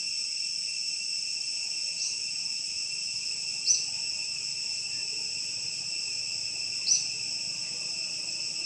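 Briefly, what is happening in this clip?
A chorus of insects droning steadily at a few high pitches.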